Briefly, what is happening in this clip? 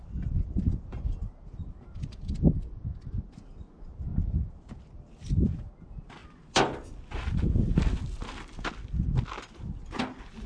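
Scattered knocks, scuffs and footsteps as a steel dumpster is pushed and shifted between a tractor's loader bucket and a concrete pad, over irregular low rumbling.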